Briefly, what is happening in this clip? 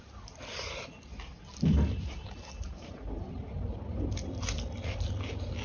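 Close-up eating sounds of rice and omelette eaten by hand from a brass plate: fingers squelching and mixing the food, with wet chewing and biting and many small clicks and smacks.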